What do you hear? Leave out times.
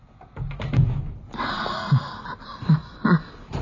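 Frozen, board-stiff clothes knocking and clattering against a wooden balcony railing and deck in a few sharp knocks.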